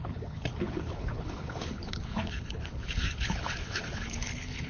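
Seawater lapping and splashing against a small fishing boat's hull, with many short crackling splashes over a low wind rumble on the microphone.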